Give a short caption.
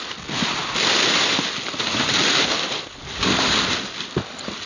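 A heap of plastic-wrapped instant-noodle packets crinkling and rattling as they are tipped out of cardboard boxes onto a pile, in repeated bursts of crackling, one for each box poured.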